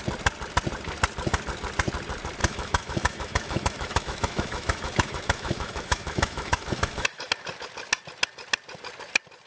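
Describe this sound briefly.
Antique stationary gas engines running, a quick, even train of sharp ticks and pops.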